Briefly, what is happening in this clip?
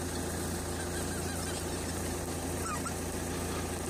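Flock of wild geese honking faintly.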